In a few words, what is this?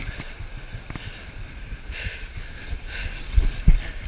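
wind and surf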